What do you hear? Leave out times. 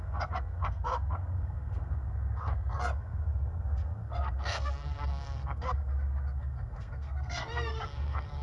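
Canada geese honking.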